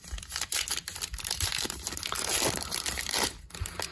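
Foil trading-card pack wrapper crinkling and crackling in the hands in a quick run of sharp crackles with some tearing sounds, loudest about two and a half and three and a half seconds in.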